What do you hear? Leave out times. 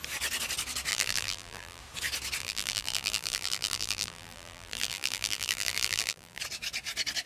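Hand-drill friction fire-lighting: a thin wooden spindle spun between the palms, grinding in the drill hole of a dry wooden hearth branch.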